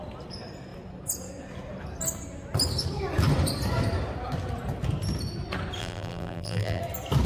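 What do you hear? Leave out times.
Volleyball rally in a gymnasium: several sharp slaps of hands and forearms on the ball, with players shouting between contacts, all echoing in the large hall.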